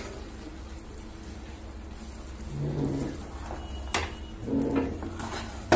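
Wooden spatula gently stirring cooked sweet rice in a non-stick pan, soft scraping and rustling, with two sharp knocks of the spatula on the pan about three and a half and five and a half seconds in, over a steady low hum.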